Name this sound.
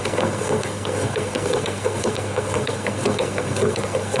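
combination lock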